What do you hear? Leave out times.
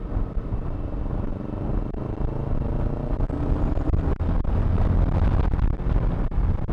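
Honda CBR125R's small single-cylinder four-stroke engine running while the motorcycle is ridden.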